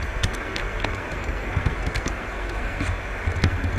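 Scattered, irregular clicks of computer keyboard keys and a mouse, the loudest a little past three seconds in, over a steady low hum.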